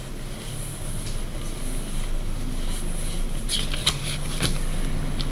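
A steady low background rumble and hum, with a few faint short clicks about three and a half to four and a half seconds in.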